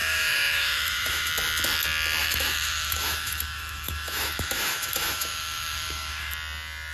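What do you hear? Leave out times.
Barber's electric hair clippers buzzing steadily, with frequent sharp clicks throughout. A low hum comes and goes.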